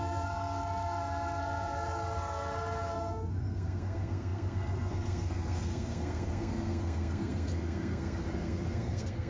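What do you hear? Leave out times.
Freight diesel locomotive sounding its several-note chord horn.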